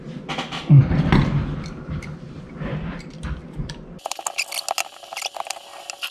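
Razor-blade utility knife scraping and cutting along the edge of an adhesive-backed magnetic bed sheet, trimming off the overhang. A couple of knocks from handling the knife and plate come about half a second in. From about three and a half seconds in there is a rapid run of crackly, scratchy cutting strokes.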